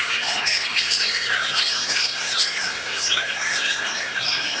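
Several caged white-rumped shamas (murai batu) singing over one another in a dense mix of whistles and chatter, with a rapid trill about two seconds in.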